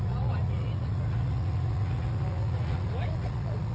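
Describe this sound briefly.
Small vehicle engine running steadily as a low hum, with people talking faintly over it.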